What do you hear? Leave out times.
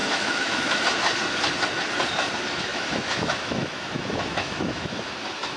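R46 subway train pulling away, its wheels clicking over the rail joints.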